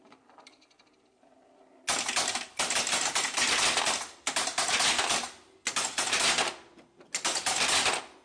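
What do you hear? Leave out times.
County Fair horse-race pinball machine's relays and electromechanical mechanisms clattering and clicking in loud bursts as the game resets and runs.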